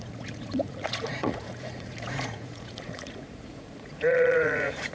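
Sharp knock of gear on a fishing kayak as a cod is swung aboard, about one and a half seconds in, over a low steady hum that stops about halfway through. Near the end a man's voice gives a short held exclamation.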